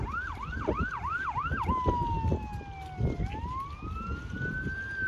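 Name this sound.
siren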